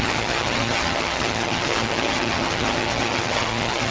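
Steady hiss with a low electrical hum underneath, its tones wavering slightly.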